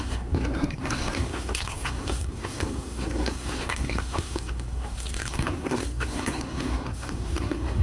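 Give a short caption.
A person chewing a mouthful of crunchy food with the mouth closed, close to the microphone: a steady run of crisp crunches and softer wet chewing sounds.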